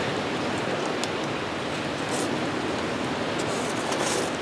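Steady outdoor background hiss with no voices, and a few faint light clicks about one and two and a half seconds in as wire leads with crocodile clips are handled.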